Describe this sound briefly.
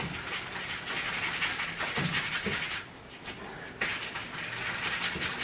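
Paintbrush bristles being scrubbed and worked in turps inside a plastic paint kettle to loosen softened gloss paint.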